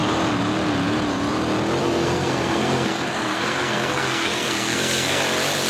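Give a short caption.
Mini pulling tractor's engine at high revs under load, dragging the pulling sled. It holds a steady drone.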